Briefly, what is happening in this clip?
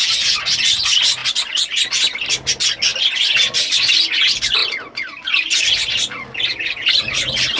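Several budgerigars chirping and warbling in a continuous busy chatter.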